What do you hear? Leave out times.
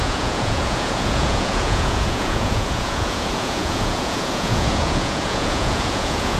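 Waterfall pouring onto rocks close by: a loud, steady rush of falling water, with an uneven low rumble beneath it.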